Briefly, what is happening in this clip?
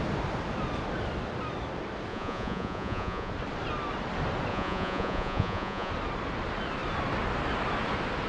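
Baltic Sea surf washing steadily on a sandy beach, mixed with wind buffeting the microphone.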